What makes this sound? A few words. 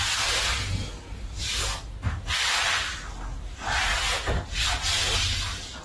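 breathing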